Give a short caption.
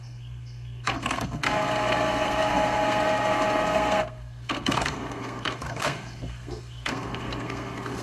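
Canon PIXMA MP287 inkjet printer running its cleaning cycle to purge air from the continuous ink system's supply tubes. Its motors whir in two stretches.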